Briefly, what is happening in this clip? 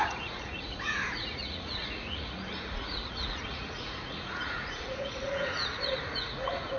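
Several birds calling outdoors.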